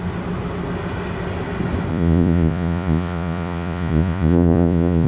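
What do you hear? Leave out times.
Low, steady drone of a large ship's engines as the vessel passes close by.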